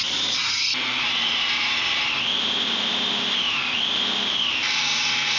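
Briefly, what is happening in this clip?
Belt grinder running as a steel blank cut from a saw blade is ground against the belt: a steady grinding noise with a high tone that dips in pitch several times.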